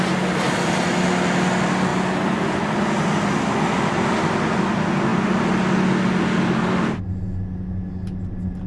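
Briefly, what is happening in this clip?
Combine harvester machinery running: a steady rushing noise with a low engine hum that wavers in pitch.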